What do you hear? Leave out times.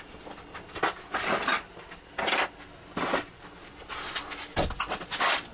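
Scattered knocks, clicks and clanks of metal parts being handled while a Bridgeport milling machine is taken apart, mixed with footsteps.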